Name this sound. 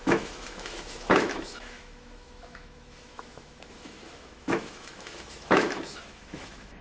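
thud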